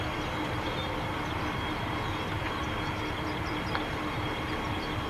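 Diesel-electric freight locomotives BL32, XR557 and X48 idling at a standstill, a steady rumble with a constant hum. A single light click comes about three and a half seconds in.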